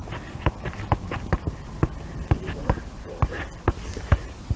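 Football being juggled off the feet: a steady run of short kicks, about two a second, around eleven touches in all.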